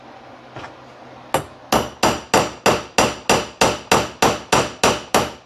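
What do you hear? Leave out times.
Small ball-peen hammer tapping a metal pin into a Marvel Schebler carburetor body.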